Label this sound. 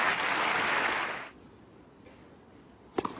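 tennis ball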